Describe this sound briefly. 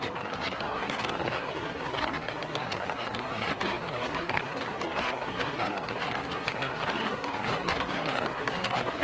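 Wind rushing over the microphone of a camera on a moving motorcycle at road speed: a steady, dense rush with rapid buffeting that buries the engine and tyre noise.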